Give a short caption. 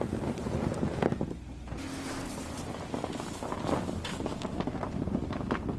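Chevrolet pickup truck reversing slowly through rutted snow, its engine running under many crackling crunches from the tyres on packed snow. Heavy wind rumble sounds on the microphone.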